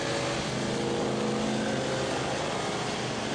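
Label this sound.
race car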